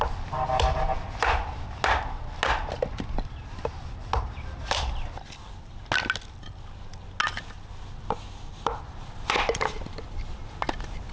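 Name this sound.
wood chopping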